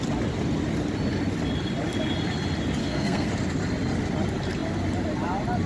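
Steady low outdoor rumble, with faint voices of people nearby, one heard briefly near the end.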